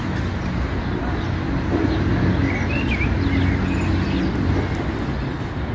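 Low, steady rumble of a distant TCDD DE24000-class diesel-electric locomotive's engine as it approaches, with a few bird chirps about halfway through.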